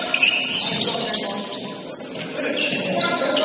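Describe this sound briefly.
A basketball game on an indoor court: the ball bouncing on the floor with a few sharp knocks, over players' distant voices and the hall's noise.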